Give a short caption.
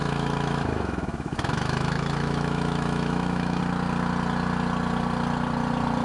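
Old snowblower's small gas engine running just after being primed to start.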